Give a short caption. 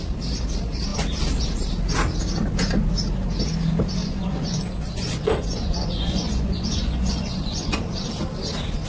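Small birds chirping in the background, with scattered sharp clicks and knocks of a steel knife blank being handled in a bench vise.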